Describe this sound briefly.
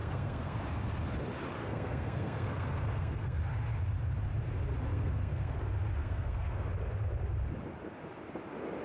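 Boeing 737 jet engines spooling up.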